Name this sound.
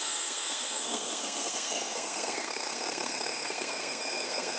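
chainsaw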